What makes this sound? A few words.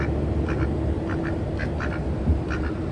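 duck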